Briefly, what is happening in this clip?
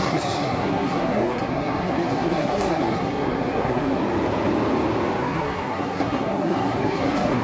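Go-kart engines running inside an indoor karting hall.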